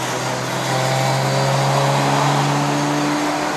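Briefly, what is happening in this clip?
The Honda City's 1.5-litre i-VTEC four-cylinder heard from inside the cabin, pulling steadily under tyre and road noise.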